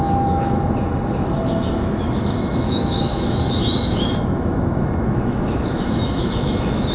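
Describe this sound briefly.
Recorded bird chirping played from a station speaker: three runs of quick, high chirps over the steady hum of an underground train platform. It is the kind of bird-call guide sound Japanese stations play to mark stairs and exits for visually impaired passengers.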